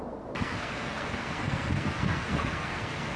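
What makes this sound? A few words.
explosion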